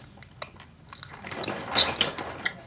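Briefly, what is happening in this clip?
Scattered light clicks and taps of a plastic toy Tyrannosaurus being handled and stepped across a hard floor, with some rustling handling noise in between.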